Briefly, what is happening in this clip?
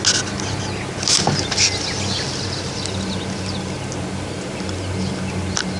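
Handling sounds while a caught black sea bream is gripped in a towel and unhooked on a wooden deck over a landing net: scattered clicks, taps and rustling.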